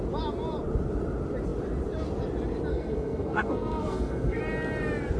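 Mountain wind buffeting a phone microphone: a steady low rumble with no break.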